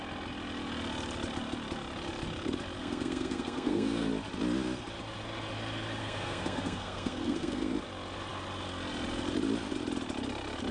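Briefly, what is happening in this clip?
Husqvarna TX300 two-stroke dirt bike engine under way.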